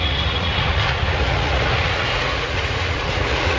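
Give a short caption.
Twin-engine jet airliner on approach with its landing gear down, engines roaring and getting louder as it comes closer. A high fan whine rides on top and drops slightly in pitch.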